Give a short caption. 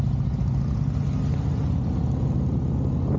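Harley-Davidson motorcycle's V-twin engine running steadily while riding on a rain-wet road.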